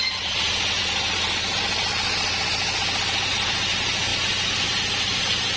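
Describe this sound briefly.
Homemade band sawmill running steadily as it saws a wadang log, a low machine hum under the even hiss of the blade.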